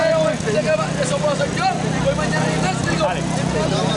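Many voices talking over each other as crowd chatter, with no single voice standing out, over a steady low hum.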